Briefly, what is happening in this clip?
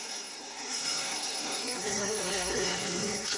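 Vacuum cleaner running with a steady drone while a dog barks at it over and over, in short sharp barks, singly and in quick pairs and triples.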